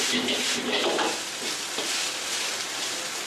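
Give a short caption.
Egg fried rice frying in a wok over a gas wok burner: a loud, steady hiss, with a metal ladle repeatedly scraping and clanking against the wok as the rice is stir-fried.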